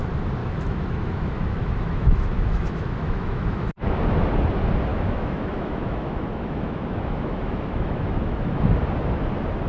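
Steady rushing of a fast-flowing river, with a few low thumps on the microphone; the sound drops out for an instant about three and a half seconds in.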